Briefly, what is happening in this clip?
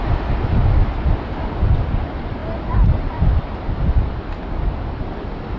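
Wind buffeting the microphone in uneven gusts over a steady wash of surf.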